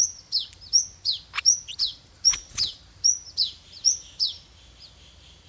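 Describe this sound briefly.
Stripe-throated bulbul chick begging.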